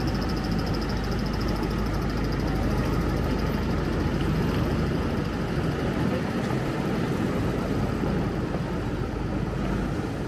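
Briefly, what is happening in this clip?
Steady city street noise with a vehicle engine running.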